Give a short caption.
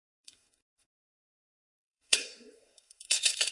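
Sharp clicks and small clatters of a die-cast toy truck's metal and plastic parts being handled.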